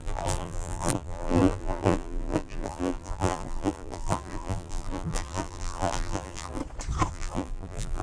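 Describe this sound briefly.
Close-miked biting and chewing of a block of coloured foam ice: a continuous stream of fine crunching and crackling.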